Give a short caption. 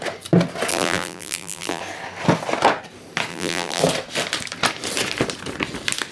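Plastic packaging crinkling and rustling with irregular sharp crackles, as a new tablet is handled and unpacked from its box tray.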